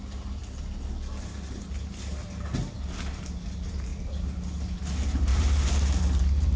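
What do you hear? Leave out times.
Aquarium water bubbling and splashing over a steady low hum of tank pumps.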